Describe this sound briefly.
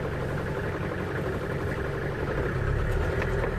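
Off-road vehicle engine driving through a deep, flooded trail puddle.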